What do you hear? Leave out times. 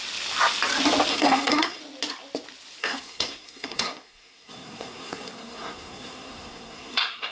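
Chicken feet and pickled bamboo shoots sizzling as they are stir-fried in a metal wok, with a wooden spatula knocking and scraping against the pan.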